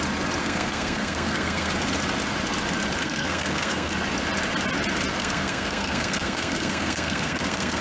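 TOMIX N-scale C55 steam locomotive model and its passenger cars running on model track: a steady rolling rumble of small wheels on the rails, with light clicks at the rail joints that come thicker and sharper in the second half as the train draws near.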